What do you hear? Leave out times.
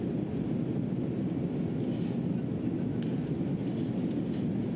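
Steady low rumble of jet engines and airflow inside the cabin of an Airbus A330-300 climbing out after takeoff.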